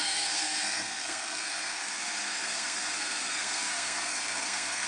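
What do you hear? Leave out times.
Electric angle grinder running steadily while its disc grinds and cuts tile.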